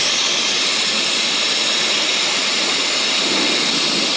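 Air hissing steadily out of an off-road caravan tyre's valve as the tyre is let down by hand, lowering the pressure for driving on soft sand.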